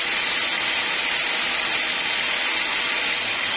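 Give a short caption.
Vertical band saw mill running steadily, sawing lengthwise through a hard acacia log with an even, unbroken noise.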